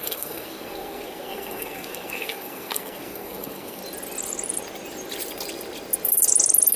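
Water splashing and sloshing as a man gropes with his hands in a shallow muddy pool for fish, with a short crackly burst of splashing about five and a half seconds in.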